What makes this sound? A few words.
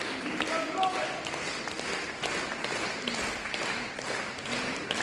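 audience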